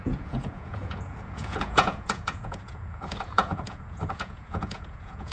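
Irregular plastic clicks and knocks as a vehicle's plastic washer fluid reservoir is handled and worked into place in the engine bay, over a low steady rumble.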